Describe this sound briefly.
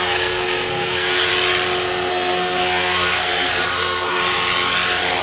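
Align T-Rex 450 electric RC helicopter sitting on the ground with its brushless motor and main rotor running at a steady whine and rotor rush.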